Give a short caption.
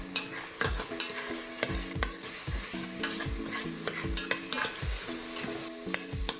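Diced smoked chicken thigh sizzling in the stainless-steel inner pot of an Instant Pot on sauté while a metal spoon stirs it. The spoon knocks and scrapes against the pot over and over, with short ringing clinks.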